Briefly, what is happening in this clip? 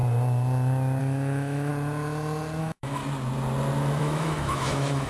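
Rally car engines accelerating hard past on tarmac, their pitch climbing, in three short takes that break off abruptly.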